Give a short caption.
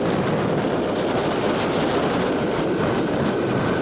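Diesel engines of hydraulic excavators running steadily on a dredging barge, with wind buffeting the microphone and harbour water sloshing.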